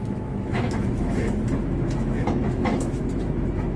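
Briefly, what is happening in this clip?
Hino RK8 diesel coach under way: a steady engine and road rumble with frequent short clicks and rattles.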